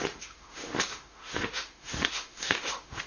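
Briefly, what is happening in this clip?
Close-up eating sounds from sauce-drenched king crab meat and corn: wet chewing, lip-smacking and biting in quick, irregular smacks and clicks.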